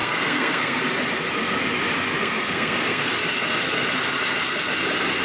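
KAI Commuter (KRL Commuterline) electric train running past close by as it pulls out of the station: a loud, steady rumble of wheels on rails.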